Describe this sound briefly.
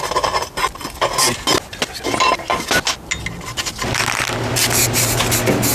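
Metal go-kart torque converter parts and tools clinking, tapping and scraping against each other and the workbench as they are handled, in many short sharp knocks and rubs.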